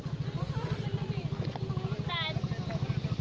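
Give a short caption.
A steady low motor drone with a fast, even throb.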